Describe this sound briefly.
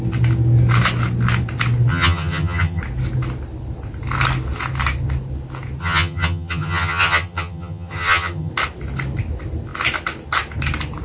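Plastic 3x3 Rubik's Cube being turned by hand, its layers clicking and clacking in irregular quick runs.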